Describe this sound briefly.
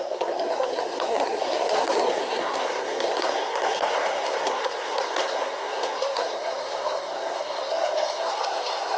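Model 060-EA electric locomotive and passenger coaches running on sectional track.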